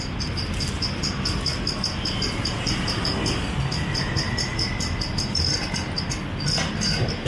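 An insect, cricket-like, chirping in a fast, even pulse of about four to five high-pitched chirps a second, over a low hum of street traffic.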